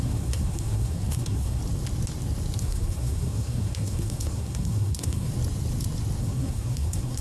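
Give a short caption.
Wood fire burning in a fireplace: a steady low rumble with frequent sharp crackles and pops.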